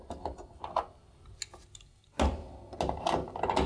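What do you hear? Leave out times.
A screwdriver driving screws to fix a new tumble dryer heater element to the dryer's sheet-steel back panel. It comes as three spells of rapid clicking and metal scraping with short pauses between them.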